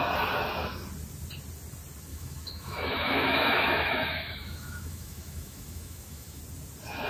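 A woman breathing audibly through a slow stretch: a soft breath at the start, a longer, stronger breath from about two and a half to four and a half seconds in, and another starting near the end.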